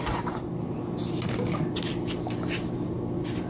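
Clear plastic takeout sushi containers being handled: a few light plastic clicks and crinkles, the plainest about one and a half seconds in, over a faint steady hum.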